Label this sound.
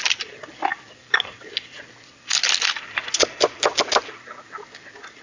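onion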